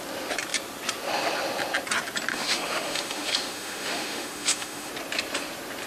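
Coolant hoses and their plastic fittings being worked loose by hand in an engine bay: irregular light clicks, taps and a short rubbing, with a couple of sharper clicks a little past the middle.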